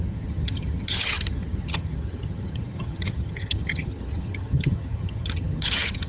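Cellophane tape pulled off the roll of a wooden gear-driven woodpecker tape dispenser: two short rasping rips about five seconds apart, the first a little longer. Light wooden clicks come in between, from the woodpecker mechanism driven by the pulled tape.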